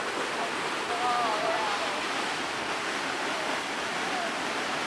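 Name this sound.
waterfall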